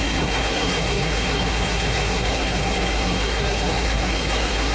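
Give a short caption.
Machinery running with a steady hum of several held tones over a low rumble, the rumble growing deeper for much of the time.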